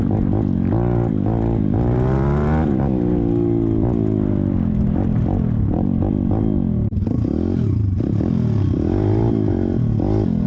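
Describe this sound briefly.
Pit bike's small single-cylinder engine ridden along a track, revving up and dropping back again and again as the rider accelerates and shifts, heard from a helmet-mounted camera with wind noise.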